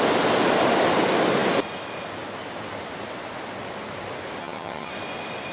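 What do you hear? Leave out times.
Floodwater in a swollen river rushing: a steady, noisy wash.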